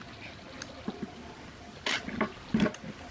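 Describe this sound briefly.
Small scattered clicks and taps of a soldering gun tip and a bent-wire tool against a speaker crossover circuit board and its components.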